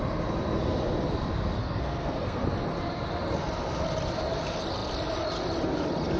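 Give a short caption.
Indoor go-kart's small engine running under throttle as the kart laps, heard from a camera mounted on the kart, with heavy rumble and vibration noise; the engine's pitch wavers with the throttle through the corners.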